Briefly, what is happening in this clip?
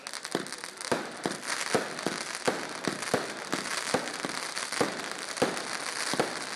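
Fireworks going off in a continuous barrage.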